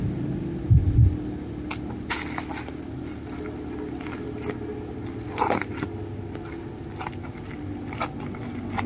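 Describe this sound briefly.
Black bubble-wrap plastic parcel being handled and cut open with scissors: scattered crinkles and crackles of the plastic.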